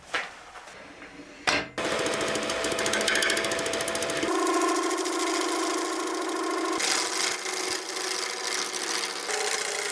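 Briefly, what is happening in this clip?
Turning tools cutting into a blank spinning on a wood lathe: a harsh scraping as the chisel takes shavings. The cutting stops and starts several times.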